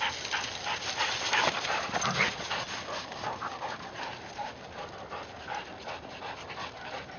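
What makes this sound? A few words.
dog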